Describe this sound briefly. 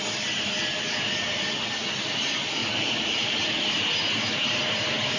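Core-filled snack food extruder and its production line running: a steady machine drone with a constant high whine.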